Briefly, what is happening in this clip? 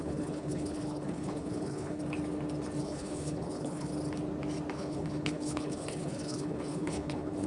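A spoon stirring and scraping in a plastic tub of homemade milk paint as titanium dioxide pigment is worked in: many small scratchy clicks, over a steady low hum.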